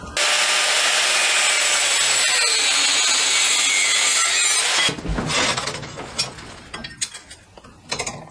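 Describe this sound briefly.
Angle grinder cutting through steel angle iron in two steady bursts.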